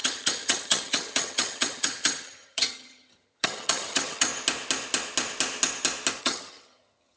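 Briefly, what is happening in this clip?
Planishing hammer striking a metal repair panel held on a dolly, in rapid, evenly spaced light blows that smooth out the hammer marks.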